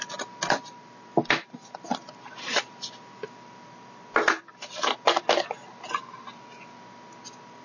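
A small lidded cardboard box of trading cards being opened by hand: the seal slit, the lid pulled off and the stack of cards slid out. It is heard as a run of sharp scrapes, taps and clicks, loudest about four seconds in.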